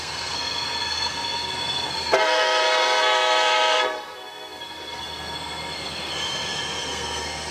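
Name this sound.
train horn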